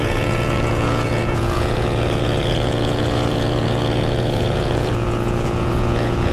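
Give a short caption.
Motorcycle engine running steadily at road speed, heard from the rider's own bike with wind noise on the microphone.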